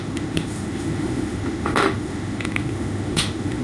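Small plastic linking cubes being snapped together by hand, a series of about seven sharp, irregular clicks.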